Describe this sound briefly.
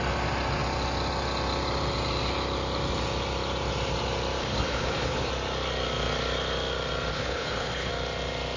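Generac gas pressure washer's engine running steadily under load, with the hiss of the spray from the wand.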